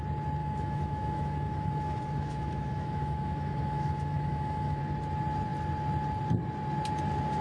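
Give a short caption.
Cabin noise of a Boeing 787 slowing on the runway after touchdown, spoilers raised.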